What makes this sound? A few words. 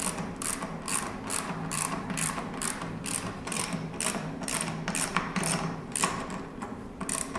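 ratchet wrench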